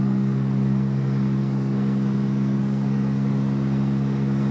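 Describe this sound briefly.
Engine of a heavy SUV with an upgraded variable-vane turbo, heard from inside the cabin with road noise, pulling under load on the highway.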